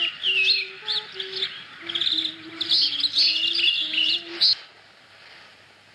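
Birdsong from a film soundtrack: many quick high chirps and trills over a series of lower held whistled notes. It all cuts off suddenly about four and a half seconds in, leaving near-quiet.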